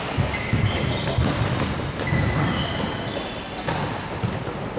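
Futsal play on an indoor court: trainers squeaking on the floor in short high squeaks, and the ball being struck with a few sharp knocks.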